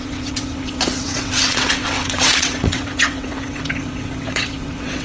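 A person biting into and chewing a sandwich: a few soft mouth noises, mostly around one and a half to two and a half seconds in, over a steady low hum.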